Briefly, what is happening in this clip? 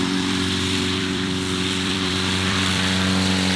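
NX Cub light aircraft's 215 hp Lycoming piston engine and propeller running steadily at power as it rolls along a grass strip.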